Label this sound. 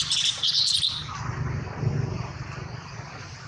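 animal calls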